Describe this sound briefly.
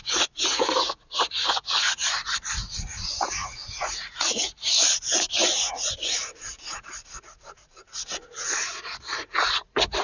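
Fine 600-grit sanding sponge rubbed by hand over the surface of a charred, wire-brushed walnut slab: quick, uneven scratchy strokes with short pauses, smoothing off rough, splintery spots and leftover charcoal.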